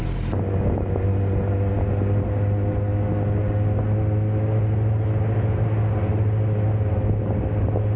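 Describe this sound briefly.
Suzuki GSX-R's inline-four engine, heard from the bike itself: running low at a standstill.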